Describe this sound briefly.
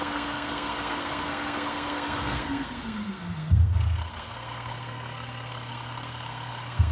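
International WorkStar rear-loader garbage truck's diesel engine running loud and fast.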